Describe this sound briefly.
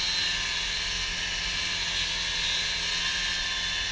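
Snowmobile engine running continuously while riding along a packed snow trail, its pitch wavering a little as the speed changes.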